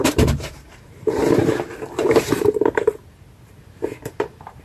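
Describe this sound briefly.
Handling noise of a fabric crossbody bag and its packaging.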